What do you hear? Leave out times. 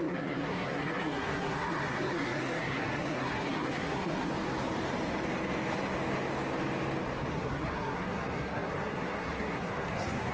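Steady road traffic noise.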